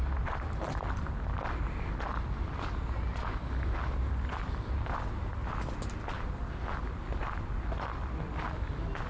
Ascolto il tuo cuore, città. I listen to your heart, city, CHapter LXXII - Phase II Sunday Coffee at Valentino park in the time of COVID19 soundwalk
"Phase II Sunday Coffee at Valentino park in the time of COVID19" soundwalk
Chapter LXXII of Ascolto il tuo cuore, città. I listen to your heart, city
Sunday May 10th 2020. First Sunday of Phase II, coffee at the Valentino Park kiosk, sixty one (but seventh day of Phase II) of emergency disposition due to the epidemic of COVID19
Start at 2:05 p.m. end at 3:04 p.m. duration of recording 58’55”
The entire path is associated with a synchronized GPS track recorded in the file downloadable here: